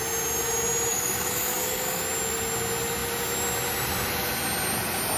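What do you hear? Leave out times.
Twin model jet turbines of an RC A-10 running steadily on a first ground run: a rushing exhaust hiss under a thin high whine that creeps slowly upward in pitch.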